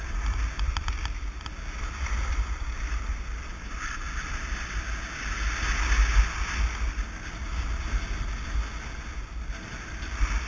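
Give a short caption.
Wind rumbling over a body-worn action camera's microphone during a downhill ski run, with edges scraping over packed, chopped-up snow in surges that rise and fade with the turns.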